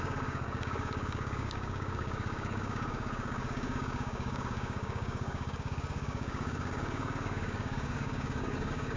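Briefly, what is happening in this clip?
Royal Enfield Classic motorcycle's single-cylinder engine running steadily as the bike climbs a rough track, heard from the rider's seat.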